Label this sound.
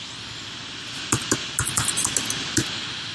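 keyboard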